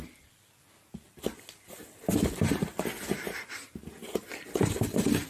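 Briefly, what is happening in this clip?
Cardboard box thumping and scuffing in short clusters of knocks as a cat inside bats and scrabbles at a foot poking through the box's handle hole.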